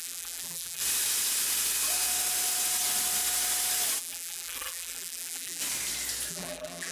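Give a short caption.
Haas vertical machining center milling a Shear Hog tool body under flood coolant, with the coolant spray giving a steady hiss.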